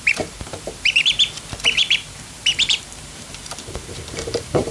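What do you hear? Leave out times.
Two ducklings peeping in short, high bursts, often in quick runs of three or four. Between the calls come light clicks of their bills pecking at ceramic saucers of crumbly feed.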